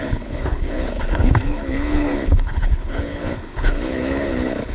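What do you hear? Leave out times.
Dirt bike engine revving up and falling back over and over as the rider works the throttle, heard from on the bike itself. Knocks and rattles and a low rumble come from the bike bouncing over rough trail.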